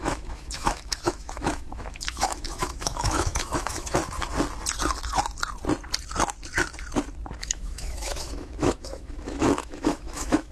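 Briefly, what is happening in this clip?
Close-miked crunching and chewing of matcha ice: one bite after another in quick succession, ice cracking and grinding between the teeth.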